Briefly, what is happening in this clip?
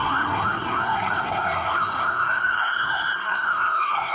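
Several police car sirens sounding together as police vehicles drive past.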